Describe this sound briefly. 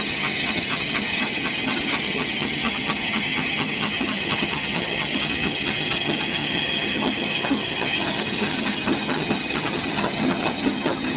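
NG4 4-6-2T two-foot-gauge tank steam locomotive hauling a short freight train, its exhaust chuffing in an even beat that grows steadily louder as it approaches.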